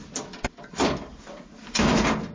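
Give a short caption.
Cordless handheld blower running steadily with a thin whine, blowing clogged spruce sawdust out of a bandsaw mill's blade-wheel housing.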